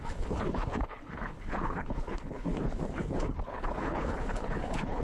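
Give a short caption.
Mountain bike riding fast down a dry dirt trail: tyres rolling over dirt and stones, with frequent knocks and rattles from the bike over bumps, and wind buffeting the microphone.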